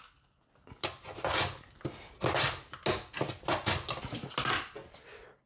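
Vegetable slid back and forth over the blade of a plastic mandoline slicer: a run of short scraping slicing strokes, about two a second, starting about a second in.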